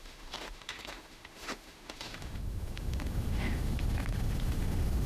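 Trekking-pole tips and boots clicking and knocking on loose scree rock in a steep climb, in scattered irregular strikes. From about halfway a low rumble of wind on the microphone builds up and covers them.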